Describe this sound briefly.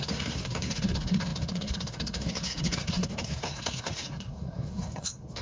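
Manual 20-ton hydraulic shop press being worked to straighten a bowed steel buffer beam: scattered clicks and knocks from the press and the steel, over a steady low hum.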